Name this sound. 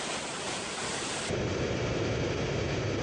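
waterfall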